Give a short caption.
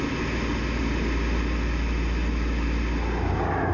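Steady drone of a P-38 Lightning's twin Allison V-12 engines heard from on board in formation flight.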